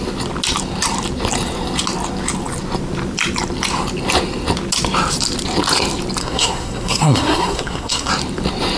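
Close-miked eating of a sauced whole chicken wing: biting, tearing meat off the bone and chewing, heard as irregular sloppy smacks, crunches and clicks, a few each second.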